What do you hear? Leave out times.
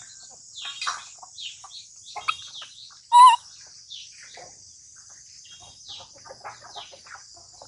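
Chickens clucking and small birds chirping over a steady high-pitched insect drone. A few louder, short calls stand out.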